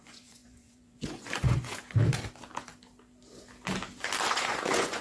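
Two dull thuds about half a second apart as plastic-wrapped food packages are set down on a table, followed from near the end by the crinkling of plastic bags being handled.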